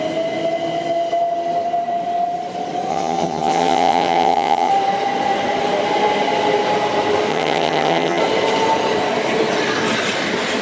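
Southeastern Class 375 Electrostar electric multiple unit pulling away, its traction motors whining in a tone that rises steadily in pitch as the train gathers speed, over the rumble of wheels on the rails. There is a single knock about three and a half seconds in, and the rushing wheel noise grows hissier near the end as the last carriage passes.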